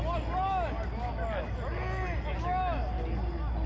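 Distant shouted voices carrying across an open football field, a few long calls that rise and fall in pitch, over steady low background noise.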